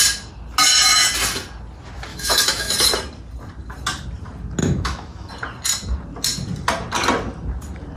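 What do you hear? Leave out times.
Perforated steel angle iron being handled and cut with a long-handled cutter on concrete: irregular sharp metallic clanks and clinks, each with a short ring, the loudest ones in the first two-thirds.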